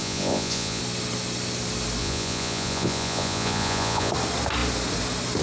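Hot air rework station running with a steady hum and airy hiss, with a few light clicks in the second half as metal tweezers work at a component on the circuit board.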